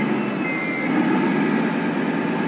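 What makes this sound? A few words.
reversing beeper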